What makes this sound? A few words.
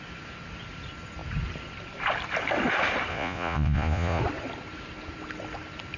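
water splashing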